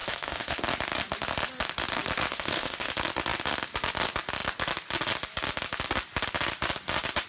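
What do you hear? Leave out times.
A long string of firecrackers burning on pavement, cracking in rapid, continuous succession.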